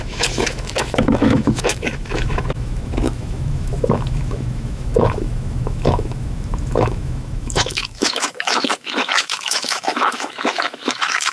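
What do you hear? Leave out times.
Close-miked eating of king crab legs: crunching, biting and chewing, with many sharp crackles.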